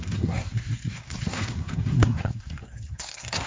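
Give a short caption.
Water splashing and trickling against a small boat, coming in irregular bursts, with a low rumble underneath.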